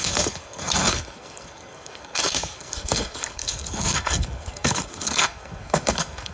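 A long dead branch swung and struck against tree trunks: sharp cracks of wood about five times, with scraping and rustling between. This is raking, imitating a bull elk thrashing a tree as part of elk calling.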